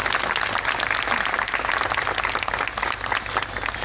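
Audience applause: many people clapping together, thinning out near the end.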